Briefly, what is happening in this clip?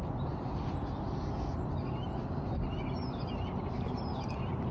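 Small birds chirping.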